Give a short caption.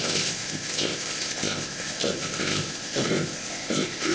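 Electric hand mixer running steadily, its beaters whisking eggs as powdered sugar is added.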